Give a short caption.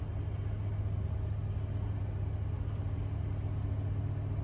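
Boat engine running with a loud, steady low drone.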